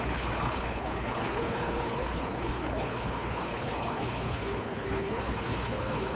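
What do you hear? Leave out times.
Street traffic ambience: a steady low rumble of idling trucks and passing road vehicles.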